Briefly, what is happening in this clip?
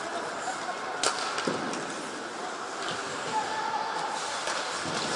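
Ice hockey game in an ice rink: sharp knocks of stick, puck and boards ring out several times over a steady background of indistinct voices echoing in the hall.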